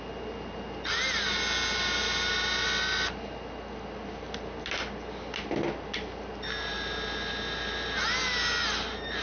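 Small cordless drill used as a screwdriver, run in two bursts of about two seconds each with a steady whine that swoops up in pitch as it spins. A few light clicks and knocks come between the bursts.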